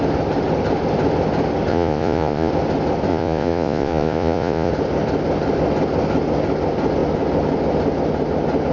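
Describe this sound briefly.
LDH45 diesel-hydraulic shunting locomotive running under way with a coach in tow: a steady engine drone mixed with the rumble of wheels on the rails.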